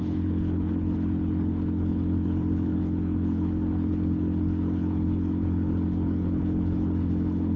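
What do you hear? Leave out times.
A small boat's outboard motor running steadily at a constant cruising speed.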